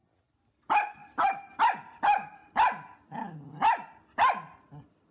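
A small white maltipoo barking: a quick run of about eight sharp barks starting about half a second in, with a brief pause near the middle.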